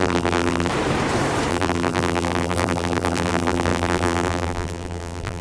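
Steady, loud noise of road traffic and buses, an even rushing rumble with no distinct events, which drops to a quieter background about four and a half seconds in.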